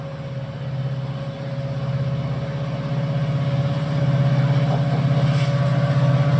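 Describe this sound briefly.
Twin EMD WDG-4 diesel locomotives, V16 two-stroke engines, running under power with a low drone and a steady whine above it. The sound grows steadily louder as they approach.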